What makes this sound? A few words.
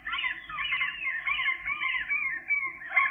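songbird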